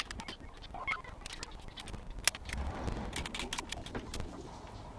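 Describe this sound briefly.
Ratcheting torque wrench clicking in short runs with metal tool handling as the rocker-cover bolts are tightened. No torque-limit click-over is heard: the wrench was not set correctly and the bolts are being overtightened.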